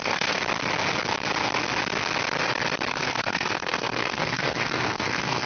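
Steady road and wind noise inside a vehicle driving at motorway speed, a continuous rushing with a rough crackle through it.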